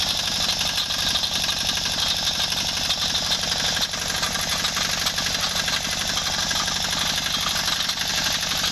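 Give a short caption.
Small motor vehicle's engine running steadily and loudly, heard close from on board as the vehicle moves.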